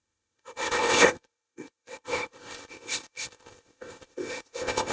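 A hand tool shaving birch in a series of short, irregular scraping strokes, starting about a second in and growing louder near the end. It is taking a fine cut to ease a joint that fits a little tight.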